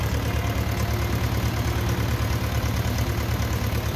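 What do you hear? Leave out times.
Farm tractor engine running close up, a steady, fast, low putter that holds an even speed throughout.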